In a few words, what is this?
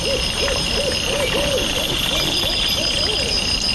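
insects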